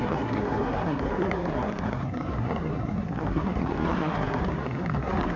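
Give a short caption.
Wind buffeting the microphone of a camera rig lifted by a kite.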